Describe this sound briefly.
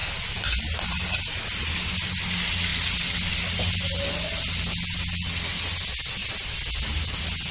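Marinated paneer, capsicum and onion pieces sizzling in hot oil on a flat non-stick pan while being stirred, a steady frying hiss.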